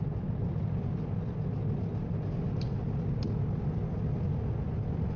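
Steady low hum, with two light clicks about two and a half seconds in as the toggle switch and its wire leads are handled.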